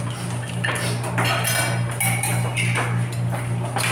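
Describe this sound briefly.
Tableware clatter at a meal.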